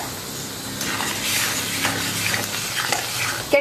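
Tomato thokku sizzling in a stainless-steel pressure cooker as a spatula stirs it: a steady frying hiss.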